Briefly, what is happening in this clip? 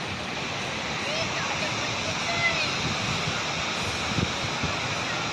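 Steady rush of water pouring out through a breach in an irrigation canal bank, recorded on a phone, with wind buffeting the microphone and voices in the background.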